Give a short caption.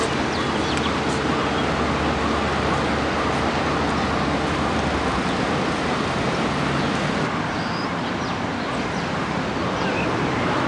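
Outdoor ambience of a seaside town: a steady wash of distant traffic with occasional bird calls.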